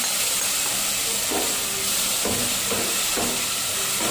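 Roasted vermicelli sizzling in a metal pot just after liquid has been poured in, while a steel spoon stirs it, giving a series of scrapes and knocks against the pot.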